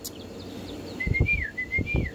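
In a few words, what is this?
whistling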